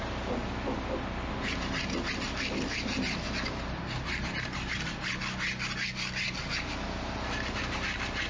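Barnacles being scraped off a boat propeller: runs of quick, rasping scraping strokes, over a steady low engine hum.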